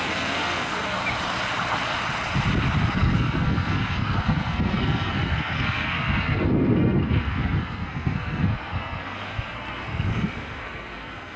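Road traffic on a rain-wet road, tyres hissing on the asphalt, with wind gusting on the microphone; the noise slowly fades toward the end.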